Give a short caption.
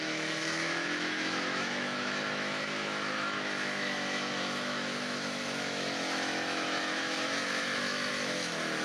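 Pickup truck engine running at full throttle pulling a weight-transfer sled.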